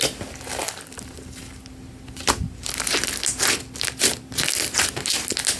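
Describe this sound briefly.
Hands poking, kneading and stretching a large mass of glossy slime. It makes sharp sticky clicks and pops, and in several spells of working it, a dense crackling as trapped air bursts.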